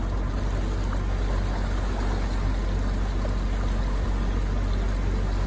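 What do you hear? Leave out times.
Narrowboat diesel engine running steadily at low revs with a regular chug.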